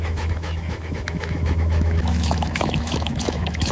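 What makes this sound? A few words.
dog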